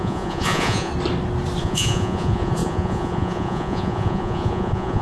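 Steady low hum of room equipment with a faint steady tone, broken by two short sharp clicks about a second apart, the second a brief clink.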